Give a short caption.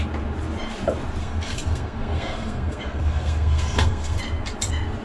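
Scattered small metallic clicks and clinks from gloved hands working on the flexible drive plate bolted to a Kubota V2003 marine diesel's flywheel.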